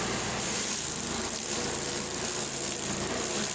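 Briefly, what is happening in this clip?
LASKI F500H stump grinder running steadily under load, its toothed cutting wheel grinding into an ash stump. A constant engine note under the dense noise of the teeth chipping wood.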